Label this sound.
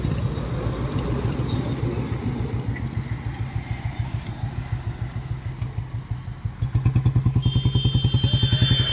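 motorcycle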